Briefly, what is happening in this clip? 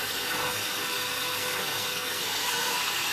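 Small bandsaw running steadily while its blade cuts slowly through a thick block of solid wood, with a few short ticks along the way.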